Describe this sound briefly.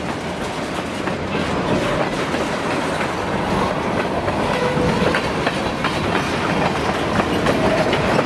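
Freight cars rolling slowly past over rough jointed track: steady clicking and clacking of wheels over the rail joints, with a few brief faint wheel squeals.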